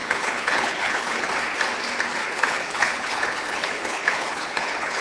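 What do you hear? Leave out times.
Concert audience applauding.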